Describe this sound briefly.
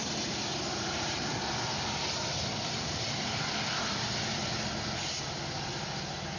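Metra bilevel gallery cars rolling past as the train pulls away, a steady rumble of wheels on rail with some clickety-clack, under the drone of a diesel locomotive engine, the rear EMD SD70MACH pushing.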